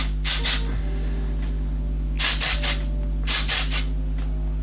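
Several short spritzes of Oribe Wave and Shine hair spray, coming in quick pairs and threes, over a low steady hum.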